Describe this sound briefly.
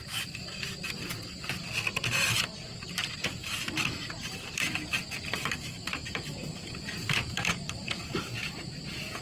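Steady high-pitched insect drone, with irregular knocks and clicks over it; a few of them are louder.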